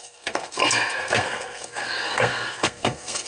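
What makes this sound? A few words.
power tool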